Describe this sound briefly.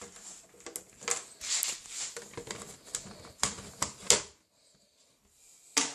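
Handling noise: irregular clicks, taps and rustles of hands and plastic.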